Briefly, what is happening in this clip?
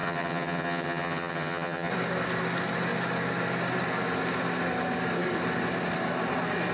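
Heavy diesel construction machinery running at a steady pitch while a steel beam is hoisted by crane.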